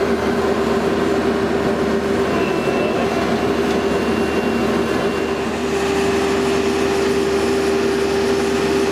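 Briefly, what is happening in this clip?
Volvo BL70B backhoe loader working its digging arm, its engine running steadily with a loud steady whine.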